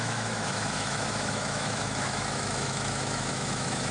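Gas-engine snowblower running steadily while it throws a stream of snow.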